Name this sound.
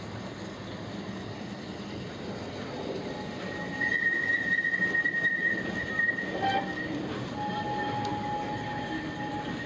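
tram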